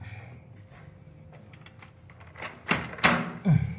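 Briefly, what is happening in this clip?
Sharp clicks and knocks of parts being pressed and snapped into a Schneider consumer unit, coming in bunches.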